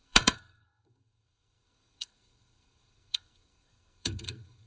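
Two rifle shots from an AR-style rifle fired in quick succession, with a short ringing tail. About four seconds in comes a quick cluster of clanks and knocks.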